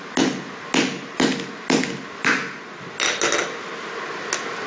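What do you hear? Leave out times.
Hammer blows on a plastic mobile phone lying on a tiled floor: three sharp strikes spaced well apart.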